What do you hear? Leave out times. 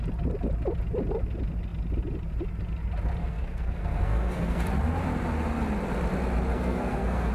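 UAZ-469 off-road vehicles' engines revving up and down, labouring in low gear as they push through deep mud ruts.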